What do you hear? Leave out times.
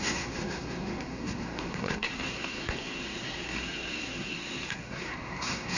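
Indoor room tone with a steady low hum, broken by a few sharp clicks and taps.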